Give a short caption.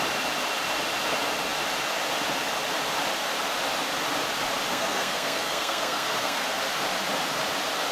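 Waterfall spilling down a rock face into a pool: a steady, even rush of falling water.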